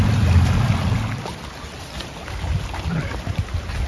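Fast shallow floodwater running across a path, with a low rumble from wind on the microphone for about the first second.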